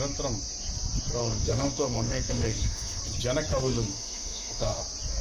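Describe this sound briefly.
A man talking in Telugu over a steady, high-pitched drone of insects.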